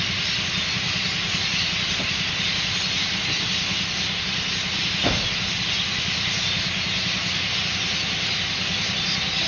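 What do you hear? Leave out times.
A large flock of small birds chirping together as they gather to roost at dusk, many calls merging into one dense, continuous high chatter, over a low steady hum.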